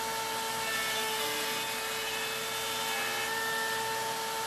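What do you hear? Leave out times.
Compact trim router at full speed (setting 9) with an end mill, milling the pocket of an 80% lower receiver in light passes. A steady high whine runs throughout, with scratchy cutting noise that swells and fades as the bit is guided along the pocket.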